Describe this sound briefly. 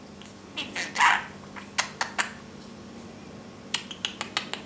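Budgerigar chattering in its cage.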